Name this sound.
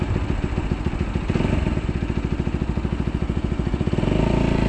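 motorcycle engine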